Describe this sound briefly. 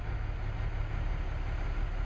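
Semi-truck's diesel engine running, a steady low drone heard from inside the cab.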